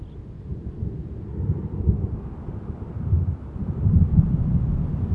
Sound of the waves, Traffic Sound, Thunder
Zoom H2n MS+XY
8 September 2014, 14:13